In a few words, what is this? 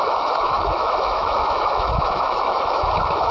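river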